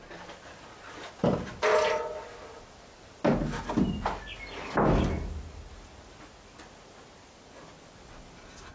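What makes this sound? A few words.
wood knocking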